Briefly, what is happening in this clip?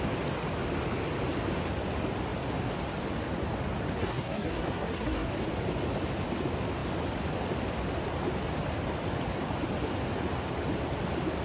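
Steady, even rushing noise with no pitch, the sound of open-air surroundings.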